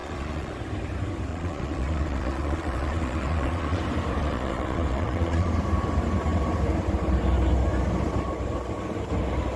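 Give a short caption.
Trains running past on the line.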